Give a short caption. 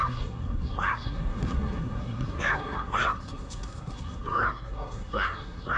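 A bird calling over and over: about eight short calls, each rising and falling in pitch.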